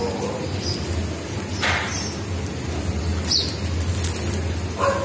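Plastic basket wire rustling and ticking as it is handled and threaded, with a short rustle about two seconds in, over a steady low hum and a couple of faint high chirps.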